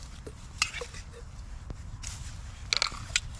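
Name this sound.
camping stove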